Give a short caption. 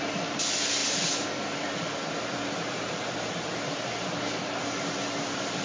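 Compressed-air paint spray gun laying down clear coat.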